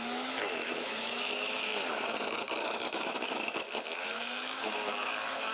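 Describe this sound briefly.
Electric garden shredder chewing through bamboo trunks with freshly changed blades: loud grinding and cracking, its motor note dipping and recovering again and again as each trunk bites.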